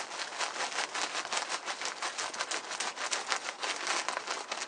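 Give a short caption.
Potting mix pouring from a plastic bag onto loose soil: a steady crackling patter of falling soil, with the plastic bag crinkling as it is shaken.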